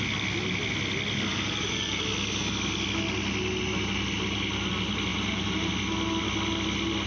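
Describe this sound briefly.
Fishing boat's engine running steadily under way, with the rush of its wake washing along the shallow bank.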